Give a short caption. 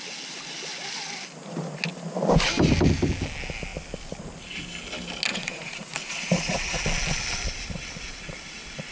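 Handling noise in a kayak.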